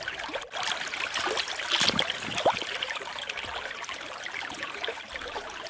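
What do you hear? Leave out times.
Shallow stony brook running over stones, a steady trickling and gurgling of water.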